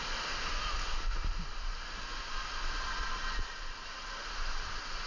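Rushing, splashing water in a steady wash, with low buffeting thumps on the microphone every so often.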